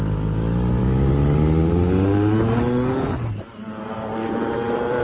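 Motorcycle engine accelerating. Its pitch climbs steadily for about three and a half seconds, cuts back sharply, then climbs again.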